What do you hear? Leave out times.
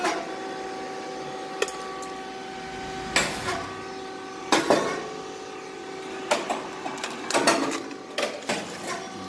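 Rice cake popping machine running.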